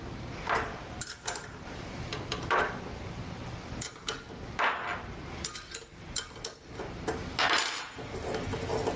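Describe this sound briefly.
Small metal clicks and clinks of a wrench working two quarter-20 bolts out of a stainless steel sampler housing, with the loose bolts and steel parts knocked and set down on a table. The clicks are scattered and uneven.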